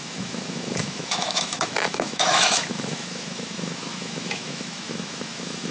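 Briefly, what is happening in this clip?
Domestic cat purring faintly and steadily.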